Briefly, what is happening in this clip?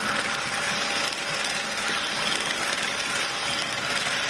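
Fleischmann HO-scale model freight train of low-loader wagons running past on the track.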